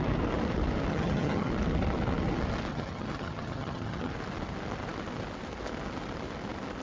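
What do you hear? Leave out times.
Steady rain falling.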